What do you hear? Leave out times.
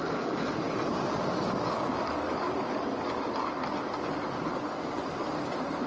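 OO-gauge model railway train running along the track: the steady whirr of the locomotive's motor and its wheels on the rails.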